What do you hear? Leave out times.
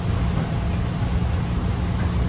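Running noise heard inside a JR 211 series electric multiple-unit car at speed: a steady low rumble of wheels on rail with a constant low hum, and a few faint knocks now and then.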